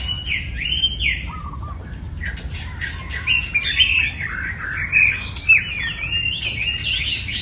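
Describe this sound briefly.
Many birds chirping and twittering together in a dense chorus, short calls overlapping almost without a break.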